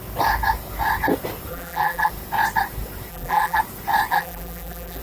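Recorded frog croaks from a children's sound board book's small speaker, set off by lifting the frog flap: 'ribbit-ribbit' three times, each a pair of short double croaks. A brief knock about a second in.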